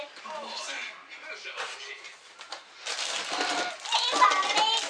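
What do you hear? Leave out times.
Cardboard toy box being opened and its packing handled.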